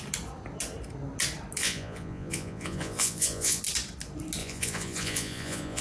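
Pokémon trading cards handled and set down on a tabletop: an irregular run of light, sharp clicks and taps, the loudest about one and a half seconds in.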